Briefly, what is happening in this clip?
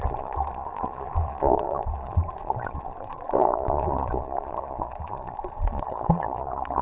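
Rushing, gurgling water with a low fluctuating rumble, as heard from a moving boat.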